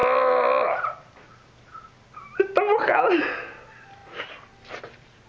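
A man making two drawn-out, strained groans of effort while trying to split an apple apart with his bare hands, followed by a few faint short sounds.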